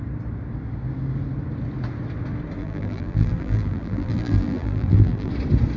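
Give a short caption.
Low, uneven outdoor rumble of vehicle noise.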